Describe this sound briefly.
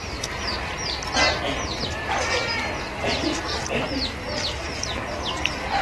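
Birds chirping: many short, quick, falling chirps.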